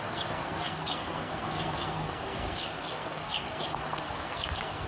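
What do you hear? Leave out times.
Horse's hoofbeats at a canter on a sand arena, with short high chirps of small birds repeating throughout.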